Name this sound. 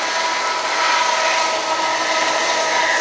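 coal train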